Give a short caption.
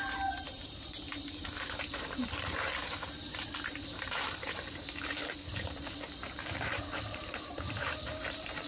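Outdoor ambience of insects giving a steady high-pitched drone.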